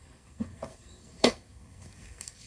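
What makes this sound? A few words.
electric motor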